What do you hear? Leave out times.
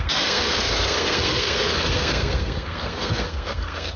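Cattle nuts tipped from a plastic bucket into a metal feed trough.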